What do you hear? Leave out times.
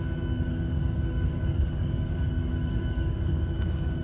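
Cabin noise of a Boeing 737-800 taxiing on its CFM56 engines: a steady engine hum with several fixed tones over a heavy low rumble from rolling on the taxiway, with a few light bumps.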